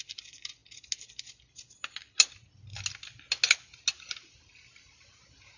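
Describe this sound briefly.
Small metal parts and tools clinking and clicking as they are handled, with some rustling and an occasional dull thump.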